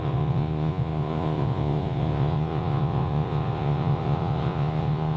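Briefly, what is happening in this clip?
Waste vegetable oil burner and its blower firing into a brick-lined steel-drum furnace: a loud, steady low rumble of flame and forced air.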